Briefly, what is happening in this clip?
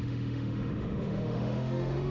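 Gabro Stage 3 tuned Aprilia Tuono V4 engine being ridden hard through the gears.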